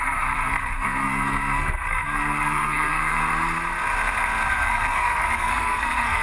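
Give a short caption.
Onboard sound of a 1960 Cooper T-52 Formula Junior's engine at racing speed, its pitch climbing and dropping again and again as it pulls through the gears.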